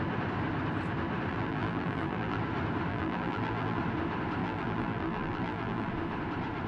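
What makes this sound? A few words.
machine rumble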